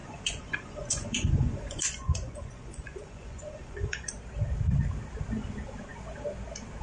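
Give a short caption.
Scattered light clicks and taps of small metal and plastic parts being handled as a carburettor and throttle linkage are fitted by hand on a Stihl chainsaw, with a few soft low bumps.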